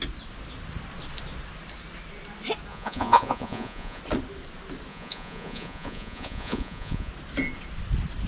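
Chickens clucking, a cluster of short calls about three seconds in and a few more scattered through, among light clicks and knocks.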